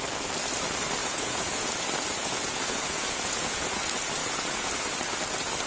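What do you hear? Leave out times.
Heavy rain falling steadily on wet ground and a paved road, a dense unbroken hiss.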